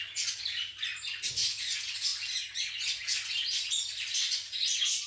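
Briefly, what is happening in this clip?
A rainbow lorikeet chattering and squawking as it rummages and tosses through a pile of wooden popsicle sticks, the sticks clicking and clattering against one another in quick, irregular bursts.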